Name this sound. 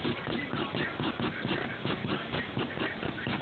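pencil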